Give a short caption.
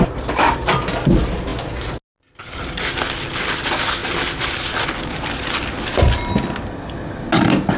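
Handling noise while repotting a houseplant: scattered knocks and clinks of a ceramic pot on a countertop, one clink ringing briefly, with soil rustling.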